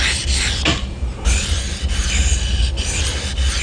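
Steel knife blade being worked back and forth on a 1000-grit sharpening stone, a smooth, not gritty rasp repeating stroke after stroke, with a short pause about half a second in.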